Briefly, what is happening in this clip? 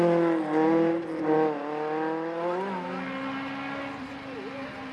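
Several rally cars in turn, among them a Simca 1000 and a Renault Clio, accelerating hard past at close range.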